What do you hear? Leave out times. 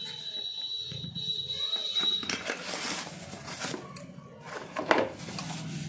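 Rustling and crinkling of a cardboard box and the soft wrapping sheet as a new mouse is unpacked.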